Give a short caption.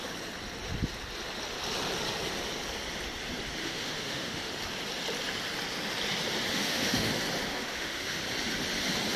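Small sea waves breaking and washing over a pebble and rock beach.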